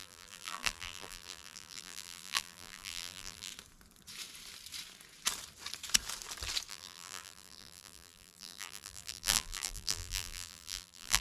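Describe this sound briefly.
Dry leaves and twigs crackling and rustling.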